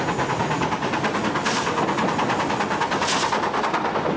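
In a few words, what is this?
steam tram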